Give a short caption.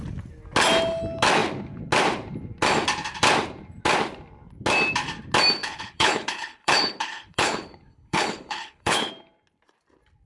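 Canik TP9SFx 9mm pistol firing strings of rapid shots at steel plates, many hits answered by a short metallic ring.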